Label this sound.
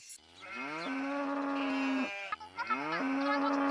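cow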